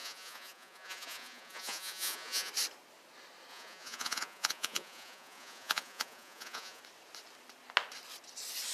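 Scratchy rubbing and light clicking handling noise on a handheld camera's microphone as it is carried and moved about, in irregular clusters, loudest near the end as the camera is swung round.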